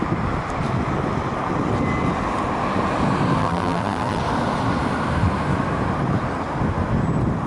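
Road traffic: a vehicle passing on the road, its tyre noise swelling and fading over a few seconds, with gusty wind buffeting the microphone underneath.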